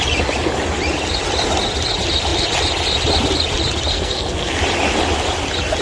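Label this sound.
waves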